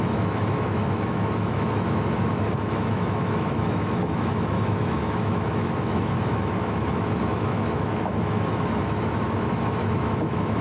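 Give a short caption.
Barge's sand-unloading machinery running: a loud, steady mechanical drone with a constant hum over dense noise that does not change.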